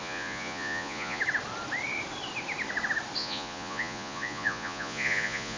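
Songbirds chirping, with short rising whistles and quick trills, over a steady hiss of running stream water.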